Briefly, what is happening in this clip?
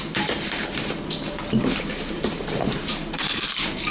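Raw celery being chewed close to the microphone: irregular crisp crunches and wet mouth sounds, scattered throughout with no steady rhythm.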